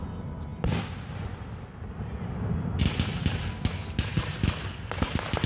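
Fireworks: one sharp, loud bang about a second in, then from about halfway through a rapid, irregular string of pops and crackles, several a second.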